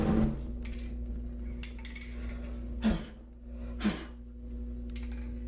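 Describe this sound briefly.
Paint and solvent fumes on a canvas igniting in loud rushing whooshes of flame.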